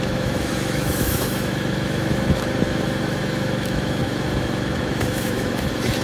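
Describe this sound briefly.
Steady low background hum with occasional scuffs and clicks of heavy-soled boots on gritty asphalt.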